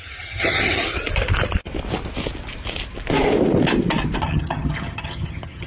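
A lighter clicks and the fuse hisses briefly, then about three seconds in a cardboard-tube firecracker set off in a metal pot goes off with a single sharp bang, followed by a fading rumble and scattered small clicks.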